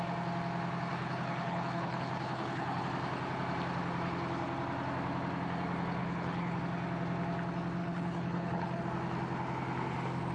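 Heavy fire rescue truck's engine idling steadily, heard up close beside the truck.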